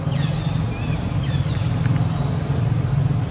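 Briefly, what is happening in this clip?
Short high chirping calls, a few at a time, some rising and some falling in pitch, over a steady low hum.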